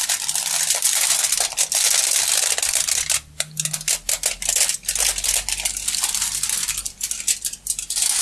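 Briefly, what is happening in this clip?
A sheet of aluminum foil being crinkled and crumpled in the hands, a dense crackling that moves around the stereo microphone pair.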